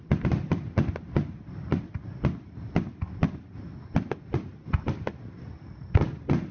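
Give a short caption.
Aerial firework shells bursting overhead at close range, a rapid run of sharp bangs and crackling.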